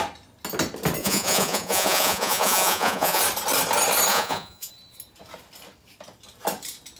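Small metal tools and parts clinking and rattling as someone rummages through a box, dense for several seconds, then a few scattered clicks near the end.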